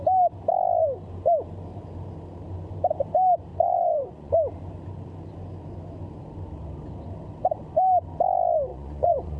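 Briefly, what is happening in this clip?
Spotted dove (tekukur) cooing its stuttering 'gagap' call.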